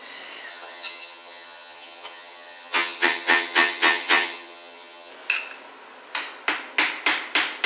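Hammer tapping a screwdriver driven into the seam of a GM 8.2 10-bolt rear axle's differential cover, to break the stuck cover loose. About two and a half seconds in comes a run of about six quick, light metallic taps, then a single tap, then a longer run of about nine taps at three or four a second.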